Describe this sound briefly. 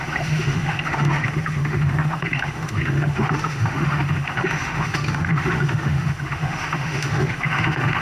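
Water lapping and scattered knocks against a fishing kayak's hull.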